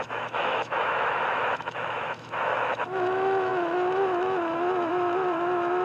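Shortwave static from a portable radio as it is tuned: hiss that cuts out briefly several times, then about three seconds in a steady, slightly wavering whistle tone with an overtone comes in over the static.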